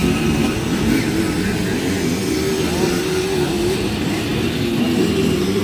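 Several Simson two-stroke engines on dirt-track race bikes running at low speed together, their notes overlapping into one steady, slightly wavering sound.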